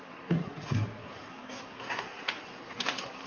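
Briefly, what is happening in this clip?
Sheets of a printed paper being handled and turned over, with short paper rustles and crinkles.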